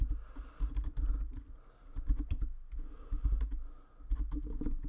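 Computer keyboard being typed on: irregular runs of key clicks with short pauses between them.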